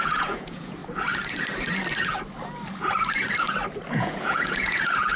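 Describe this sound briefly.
Small lake waves lapping and gurgling against shoreline rocks, coming in surges with short lulls.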